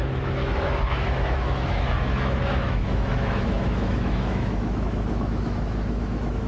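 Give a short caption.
Piston engines of a large four-engined propeller flying boat, a steady drone as it flies past low overhead.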